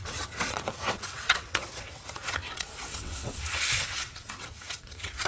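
A glued strip of scrapbook paper being folded up and pressed by hand: papery rustling with scattered small clicks and taps, and a short scuffing rub about three and a half seconds in.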